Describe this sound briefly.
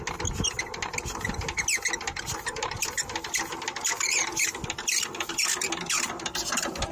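Single-cylinder diesel engine of a walk-behind power tiller being hand-cranked: a rapid, irregular mechanical clicking and clattering, with no steady running note yet.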